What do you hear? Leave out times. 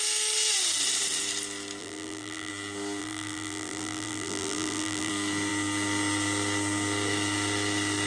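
Smart Dentin Grinder running its cycle on extracted teeth.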